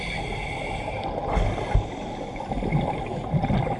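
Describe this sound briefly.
Underwater ambience from a diving camera.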